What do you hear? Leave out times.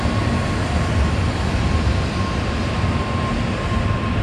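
N700-series Shinkansen train pulling into the station.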